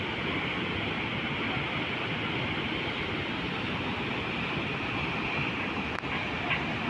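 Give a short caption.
Steady, loud rush of the Aharbal waterfall and its white-water rapids pouring through a rock gorge.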